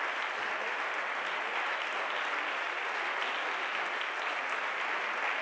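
Theatre audience applauding steadily, a dense, even clapping that holds throughout.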